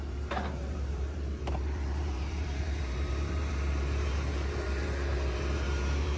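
Diesel excavator engine running steadily close by, a low hum that grows slightly louder, with two knocks about a second apart near the start as a plastic tub is handled.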